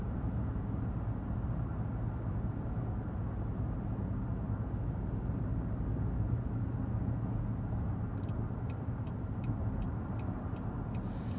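Steady road and engine rumble inside a moving SUV's cabin, low and even. Near the end comes a short run of faint, evenly spaced light ticks, about three a second.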